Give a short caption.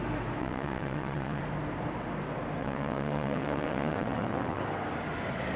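Engines of vintage military vehicles running as they pass in a slow procession, with people talking over them.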